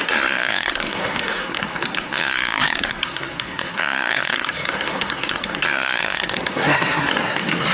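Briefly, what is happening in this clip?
Hydrophone recording of a baby sperm whale underwater: a constant rapid clicking, its echolocation.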